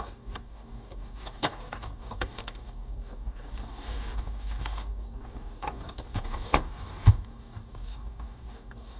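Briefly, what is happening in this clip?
Plastic snap-clips of an Acer Nitro AN515-54 laptop's bottom cover clicking loose as the cover is pried up along its edge, with irregular sharp clicks and small plastic knocks.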